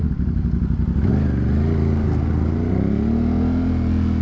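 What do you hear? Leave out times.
2022 Ducati Monster's V-twin engine running as the bike rides through city traffic, through an aftermarket Mivv exhaust with the dB killer taken out.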